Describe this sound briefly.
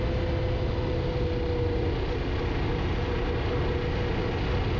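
A road vehicle driving along.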